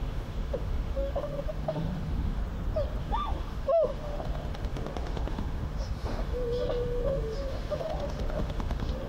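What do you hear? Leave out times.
A flock of Bewick's swans (tundra swans) giving scattered soft honking calls, many short notes from different birds.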